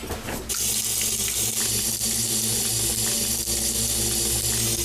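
Water from a bathroom sink's waterfall-spout faucet running steadily into the basin, starting about half a second in, with light splashing as hands are washed under the stream.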